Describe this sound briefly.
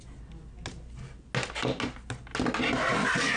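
Handling noise of a charger and USB cables on a desk beside clear plastic packaging.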